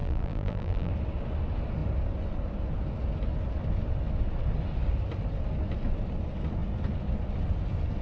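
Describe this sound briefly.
Cab interior of a Volvo FH truck on a wet road: a steady low rumble of engine and tyre noise as the truck slows down.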